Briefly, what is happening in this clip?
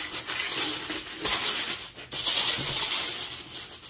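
Clear plastic wrapping crinkling, rustling and tearing as it is pulled and worked off a large plastic toy spaceship.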